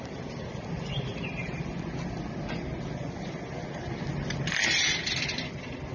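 Steady low rumble of wind on the microphone, with a brief loud scraping rustle about four and a half seconds in.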